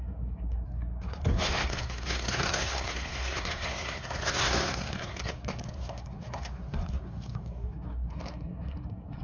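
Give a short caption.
A sharp knock.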